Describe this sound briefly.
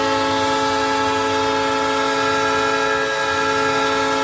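Ice hockey goal horn sounding one long steady blast, a chord of several tones held at the same pitch.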